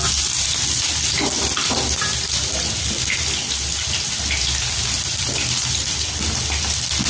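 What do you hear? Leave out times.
Vegetables and rice frying in oil in a non-stick frying pan: a steady sizzling hiss. A wooden spatula scrapes and knocks against the pan while stirring.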